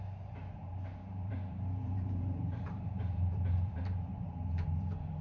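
A steady low droning hum that swells about one and a half seconds in, with a faint high whine over it, and scattered light clicks of small metal parts being handled as a screw is fitted at a small engine's carburetor.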